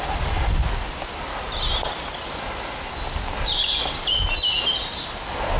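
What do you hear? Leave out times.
Footsteps crunching and scuffing through dry leaf litter and brush.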